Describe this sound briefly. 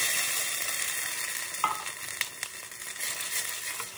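Food sizzling in a hot pan while being stirred, with short clicks and scrapes of a utensil against the pan.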